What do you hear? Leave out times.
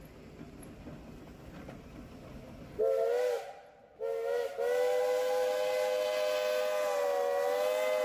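Shay geared steam locomotive's chime whistle blowing a chord of several notes.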